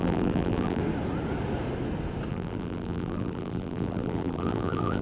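Surf breaking and washing up the sand, with wind buffeting the microphone. A thin wavering high tone comes in near the end.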